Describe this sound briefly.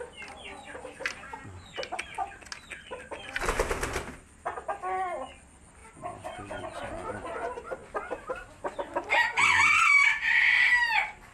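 Chickens clucking.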